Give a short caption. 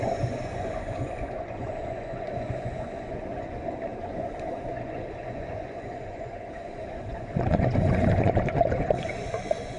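Underwater sound in a diving pool: scuba divers' regulators releasing exhaled bubbles, a gurgling rumble that swells in loud surges a few times, over a steady hum.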